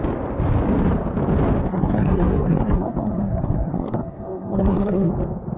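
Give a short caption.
Loud thunderclap just after a lightning flash.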